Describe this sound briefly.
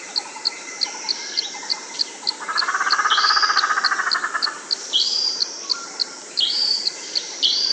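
A chorus of animal calls: a steady run of high clicks and short dropping chirps.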